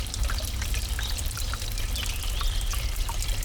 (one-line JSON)
{"title": "Hergiswald, Kirche, Kriens, Schweiz - water dripping", "date": "2022-05-17 15:19:00", "description": "In the immediate vicinity of the sanctuary, you will find a small watercourse", "latitude": "47.02", "longitude": "8.24", "altitude": "780", "timezone": "Europe/Zurich"}